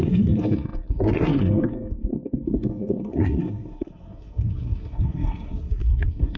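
A splash as the camera plunges into a swimming pool, followed by the muffled underwater sound of moving water: a low rumbling gurgle with faint clicks and ticks.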